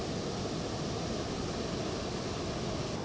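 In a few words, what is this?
waterfall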